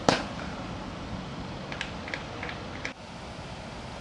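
Cricket bat striking the ball once with a sharp crack, a little under half a second in, over a steady background hiss. A few short high chirps follow about two seconds later.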